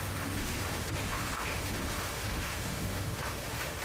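Scissors snipping faintly and irregularly as they cut an appliqué shape out of fabric backed with ironed-on paper.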